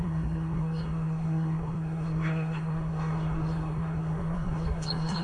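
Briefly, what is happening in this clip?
Outdoor garden ambience: a steady low hum under a faint hiss.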